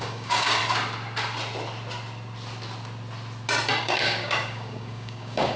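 Plates and glasses clinking and knocking as they are taken out and set down on a kitchen counter: a few separate clatters about half a second in, a cluster around four seconds in and one more near the end, over a steady low hum.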